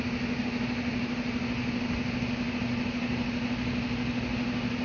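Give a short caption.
Steady machine hum: one constant low tone over a faint even hiss, with no change in pitch or level.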